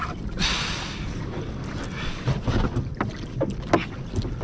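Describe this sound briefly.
Wind buffeting the microphone and water washing against a kayak hull at sea.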